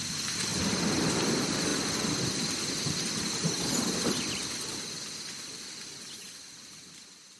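Rain with a low rumble of thunder that swells about half a second in and then slowly fades away, over a steady high-pitched drone.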